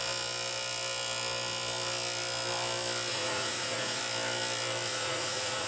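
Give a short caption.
Bench grinder wheel running steadily while a high-speed-steel lathe threading tool bit is ground against it: an even, continuous grinding sound over the machine's steady hum.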